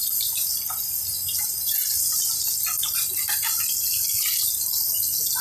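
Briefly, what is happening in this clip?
Chicken pieces frying in hot oil in a nonstick pan: a steady sizzle, with a few clicks and scrapes of a metal spatula against the pan as the browned pieces are lifted out.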